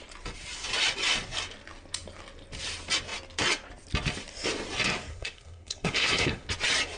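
Close-up crunching and chewing of dry chatpate, a crisp puffed-rice snack, in irregular crunchy bursts with a few short clicks.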